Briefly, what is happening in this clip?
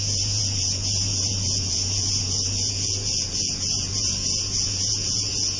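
Cicadas singing in chorus.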